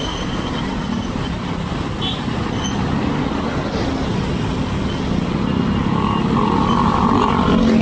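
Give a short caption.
Motorcycle engine running and road noise heard from on board while riding in traffic, with the engine note rising and falling.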